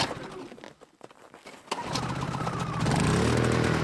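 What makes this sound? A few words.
angle grinder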